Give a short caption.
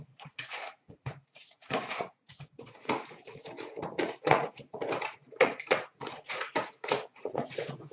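Foil hockey-card packs from a 2016-17 Upper Deck Fleer Showcase box crinkling and rustling as they are handled, pulled from the box and stacked.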